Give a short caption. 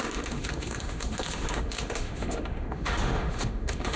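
Crinkling and rustling of an Adaptaroll plastic film book cover as it is folded and fitted around a hardback by hand, with irregular clicks and taps from the sheet and the book's boards being handled.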